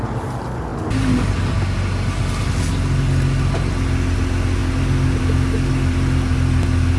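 Car engine idling, heard from inside the car: a steady low hum that starts about half a second in.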